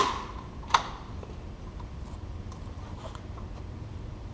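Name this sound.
winch hardware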